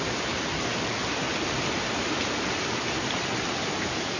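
Heavy rain pouring down onto flooded ground and standing water: a loud, steady, even rush of noise.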